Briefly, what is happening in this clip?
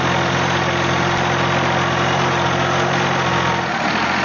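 Tractor diesel engine running steadily in low gear while pulling a tine cultivator through sandy soil.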